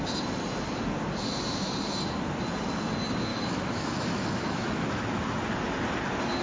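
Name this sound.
tram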